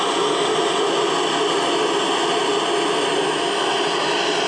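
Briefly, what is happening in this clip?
Gas torch flame burning steadily against a silica crucible while the glaze is fired on: a loud, even rush of burning gas, with a faint tone in it that slides up and down now and then.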